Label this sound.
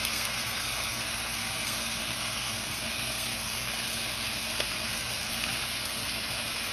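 frying meat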